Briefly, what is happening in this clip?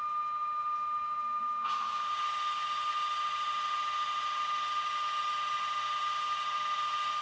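Model ES 64 U2 electric locomotive running past at a steady speed, giving a steady high-pitched whine.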